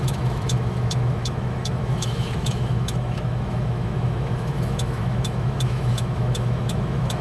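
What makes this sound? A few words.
spark igniter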